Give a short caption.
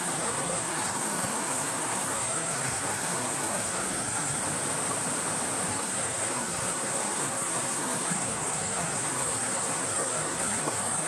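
Steady rushing of a wide river's current flowing past its embankment, with a continuous high-pitched drone of cicadas over it.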